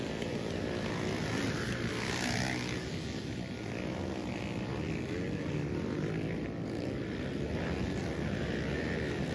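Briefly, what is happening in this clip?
Dirt bike engines revving hard as the bikes ride by one after another. The engine note keeps rising and falling as each rider accelerates past, over a continuous drone of engines.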